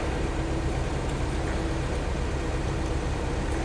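Diesel engine of heavy logging machinery idling steadily, an even low hum.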